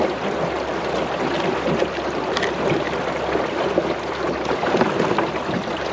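Water lapping and trickling around a small fishing boat, with a few light clicks from wet fishing line being wound by hand onto a foam pool-noodle jug float.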